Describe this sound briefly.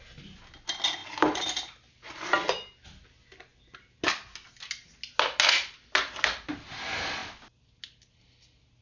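Painting supplies handled on a wooden desk: hard clinks, knocks and scrapes as a watercolour paint set and palette are moved and a brush works in the pans.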